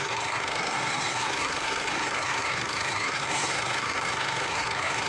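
A steady mechanical running noise with a constant low hum and a faint clatter, unchanging throughout.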